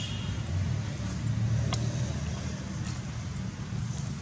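Steady low outdoor rumble of background noise, with a few faint clicks, the clearest near the middle.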